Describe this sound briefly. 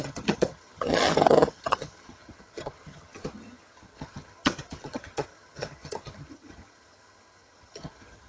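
Computer keyboard typing and mouse clicks, an irregular run of sharp clicks.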